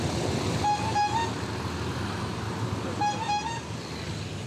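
A vehicle horn toots in two short bursts about two seconds apart, each a quick run of beeps that steps up in pitch. Underneath is the steady noise of street traffic with engines running.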